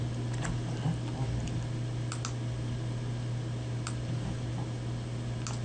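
A few faint, scattered clicks of a computer keyboard and mouse as text is entered, over a steady low hum.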